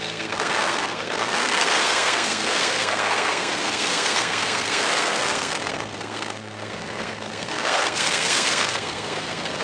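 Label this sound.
wind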